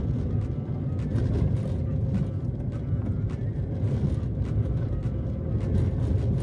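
Car driving along an unpaved dirt road: a steady low rumble of engine and tyres on the dirt surface, with a few light knocks and rattles from the bumpy road.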